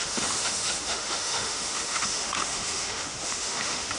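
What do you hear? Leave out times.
Plastic kayak hull sliding down a snowy street: a steady hiss of the hull over packed snow, with scattered sharp ticks and knocks.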